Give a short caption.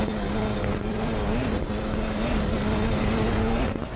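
Suzuki RM125 two-stroke single-cylinder dirt bike engine running at a steady cruise, its pitch stepping up and down slightly a few times, with wind rushing over the microphone.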